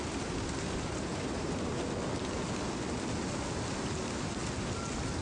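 Steady outdoor background noise, an even hiss with a rough low rumble of wind on the microphone.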